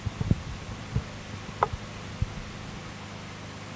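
Low steady electrical hum in the microphone's sound, with a few soft low thumps and a faint click in the first half, such as come from a handheld microphone being shifted in the hand.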